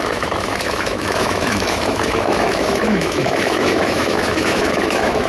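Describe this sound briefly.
Small bicycle with training wheels rolling over paving stones.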